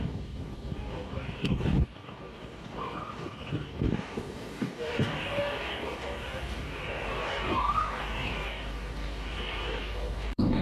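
Low steady hum in a darkened room, dropping out for a few seconds, with faint hushed voices and a few short rising whistle-like calls a few seconds apart. Near the end it cuts sharply to louder outdoor talk.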